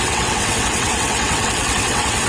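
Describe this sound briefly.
Stationary engine running steadily, driving a band sawmill as a palm trunk is fed through the blade.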